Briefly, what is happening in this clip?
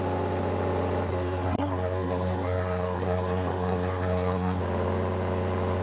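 Heavy diesel engine of earthmoving machinery running steadily, a deep low drone whose pitch drifts slightly up and down.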